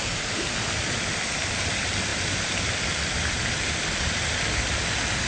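Steady rushing hiss of splashing water from the pond's spray fountains.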